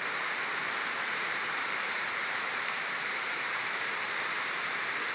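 Heavy rain falling steadily on a flooded street, an even hiss of water on water that does not let up.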